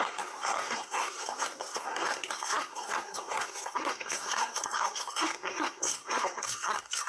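Ice coated in matcha powder being chewed close to the microphone: a continuous run of crisp crunches and crackles as the ice breaks between the teeth.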